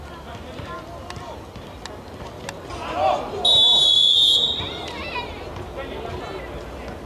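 A referee's whistle blown in one steady, loud blast lasting about a second, a little over three seconds in, just after a shout. Players' calls and a few sharp ball kicks sound around it.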